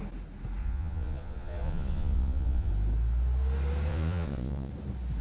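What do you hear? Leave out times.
Vehicle engine and road noise heard from an open-sided vehicle driving along a town street, with wind buffeting the microphone.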